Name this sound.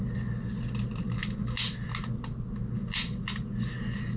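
clicks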